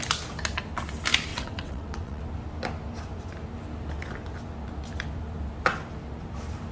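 Light handling noise: scattered crinkles and small clicks as a foil sheet-mask pouch is handled and set down among skincare bottles, with one sharper tap about five and a half seconds in, over a steady low hum.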